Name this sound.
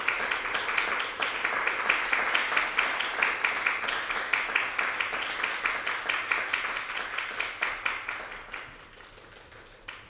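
applause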